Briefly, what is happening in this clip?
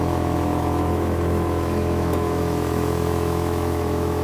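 Honda 2.3 single-cylinder four-stroke outboard motor pushing the boat along at a constant throttle, a steady drone heard from inside the boat.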